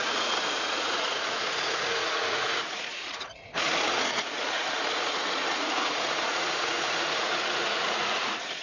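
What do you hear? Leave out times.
Electric jigsaw cutting through a wooden board.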